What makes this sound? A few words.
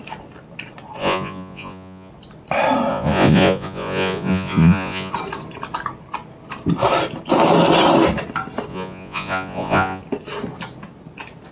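noodle slurping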